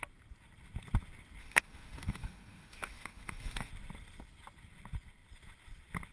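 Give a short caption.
Cube LTD Pro mountain bike ridden fast down a gravel and dirt trail: steady tyre rumble with wind on the camera microphone, and frequent sharp rattles and knocks from the bike over stones and bumps.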